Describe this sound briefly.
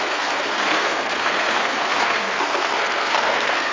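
Shallow river water flowing and babbling over stones, a steady, even rush of water.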